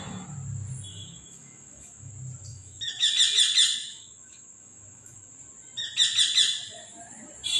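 A bird chirping in three short bursts of rapid repeated notes, each about a second long, over a steady high-pitched whine.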